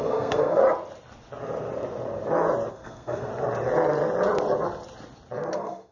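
A young German Shepherd growling as it bites and tugs on a bite pillow, in four long growls, the last one short, near the end.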